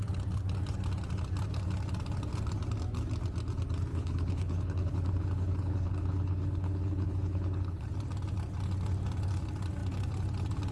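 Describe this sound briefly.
Drag race car engine idling with a steady low rumble, holding nearly constant.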